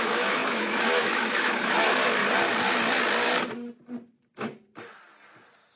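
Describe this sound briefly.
Corded electric drill, in plain drill mode rather than hammer, boring a large twist bit through a metal bracket clamped in a vise.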